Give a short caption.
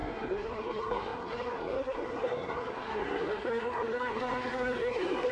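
Several racing motorcycle engines running at once, their overlapping pitches rising and falling.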